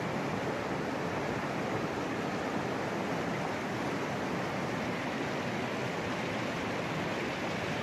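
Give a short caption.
Fast-flowing river rushing over rocks in whitewater rapids.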